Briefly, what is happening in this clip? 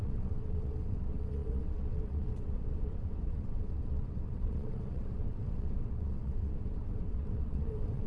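Steady low rumble of engine and tyre noise inside a vehicle cabin at motorway speed.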